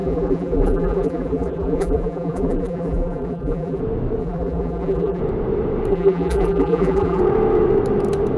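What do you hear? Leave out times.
Inside a moving Shinbundang Line subway car.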